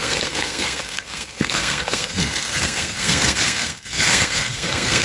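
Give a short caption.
Plastic bin bags and packaging rustling and crinkling as they are pulled about and rummaged through by hand, with a few brief pauses.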